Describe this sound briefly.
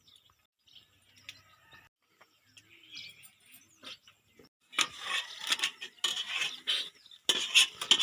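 A metal spoon stirring and scraping around an aluminium pot of ground-rice batter, a fast irregular clatter of metal on metal.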